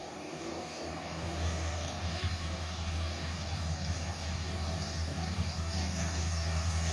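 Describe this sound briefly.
Diesel freight locomotives approaching and passing close by.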